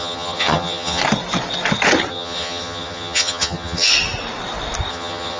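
Equipment being handled and pulled out of a van: a scatter of several sharp clicks and knocks, the loudest about three and a half seconds in.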